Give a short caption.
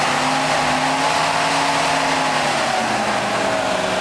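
Off-road 4x4's engine revving hard as it tries to climb a muddy bank. The revs swing up and down.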